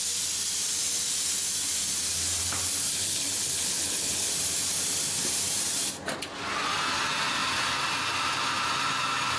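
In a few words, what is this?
spray gun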